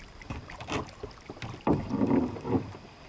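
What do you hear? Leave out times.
Canoe paddle strokes in calm water.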